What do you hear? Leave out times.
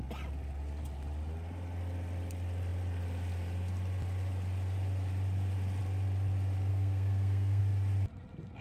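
Fishing boat's engine running under way.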